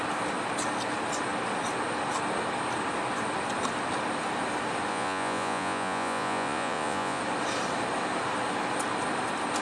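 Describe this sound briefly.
Steady roadside vehicle noise, engines idling and traffic, with a faint hum and a scattering of small sharp clicks.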